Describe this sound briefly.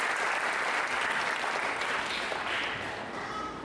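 Theatre audience applauding.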